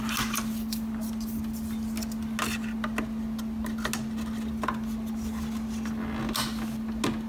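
Irregular sharp plastic clicks of RAM sticks and the DIMM slots' locking clips being pressed home and checked, the two loudest near the end, over a steady low hum.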